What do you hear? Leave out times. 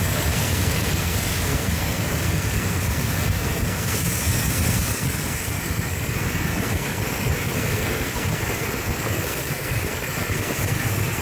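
A steam train heard from an open carriage window: the locomotive working and the carriages rolling.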